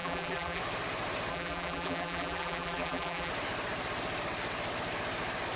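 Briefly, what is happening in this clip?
Sawmill machinery running steadily with no log in the cut: a loud, even drone with a few steady tones, unchanging throughout.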